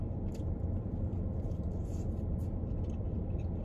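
A person biting into and chewing a fried chicken drumstick, with scattered faint, wet mouth clicks. Under it runs a steady low hum from the car's air conditioning.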